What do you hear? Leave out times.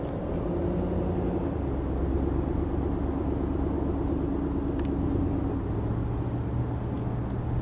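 The tail of a Federal Signal 508 outdoor warning siren winding down.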